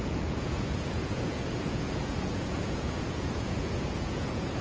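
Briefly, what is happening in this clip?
Sunwapta Falls: a large volume of river water crashing over the falls and churning through the rapids above them, a loud, steady rushing.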